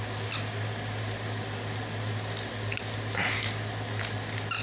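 A puppy mouthing and chewing on a hand, with rustling against fur and bedding, a short high squeak about half a second in and another near the end, over a steady low hum.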